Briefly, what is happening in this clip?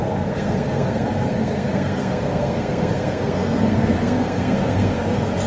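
MRT Putrajaya Line metro train running along the track, heard from inside: a steady rumble of wheels and traction motors.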